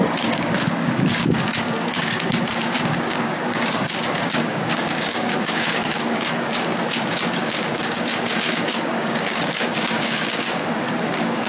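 3x3 Rubik's cubes being turned fast by hand: a rapid, irregular clatter of plastic clicks as the layers snap round, from several cubes at once, starting about half a second in.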